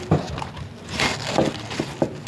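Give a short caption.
Hands handling a foil-covered cup and ribbon.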